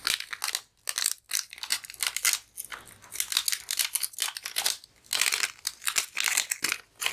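Thin clear plastic bag crinkling and crackling as it is handled and opened by hand, in a fast, irregular run of crackles with brief pauses.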